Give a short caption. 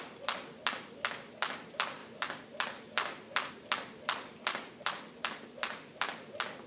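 Skipping with a jump rope on a hard gym floor.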